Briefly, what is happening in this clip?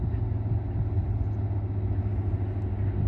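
Steady low outdoor background rumble with no distinct events.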